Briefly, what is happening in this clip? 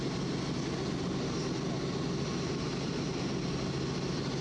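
Helicopter in flight heard from inside the cabin: a loud, steady engine and rotor noise with a deep hum.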